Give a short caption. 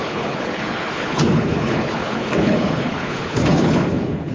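Wheeled dolly carrying a bare car body rolling over concrete, its casters rumbling.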